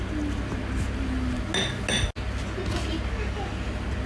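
Two ringing clinks of kitchenware, about a third of a second apart, a little under two seconds in, over a low steady background hiss.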